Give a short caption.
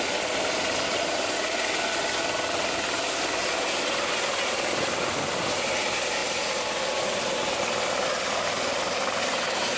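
Airbus H130 (Eurocopter EC130) helicopter hovering low as it comes in to land, its rotor running with a steady, unbroken noise and a thin high whine above it.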